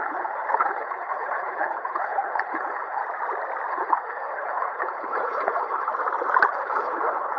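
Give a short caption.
Shallow river water rushing and gurgling steadily over and around a concrete sill, with a few sharp clicks.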